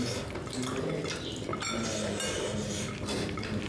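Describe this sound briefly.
Plates and bowls clinking and scraping lightly as people eat rice with their hands, in a string of small irregular clicks.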